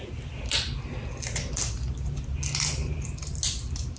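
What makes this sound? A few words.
shrimp peeling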